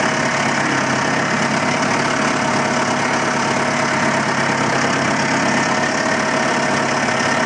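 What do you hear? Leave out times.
New Holland Boomer 3045 compact tractor's diesel engine running steadily at an even speed.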